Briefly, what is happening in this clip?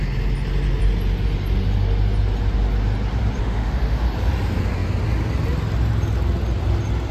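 Street traffic.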